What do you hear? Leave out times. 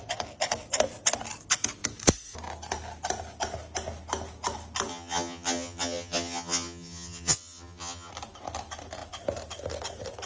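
Steel scissors snipping through a sheet of hard candy.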